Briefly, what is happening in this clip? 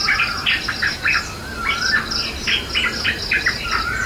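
Birds chirping and calling in two bouts.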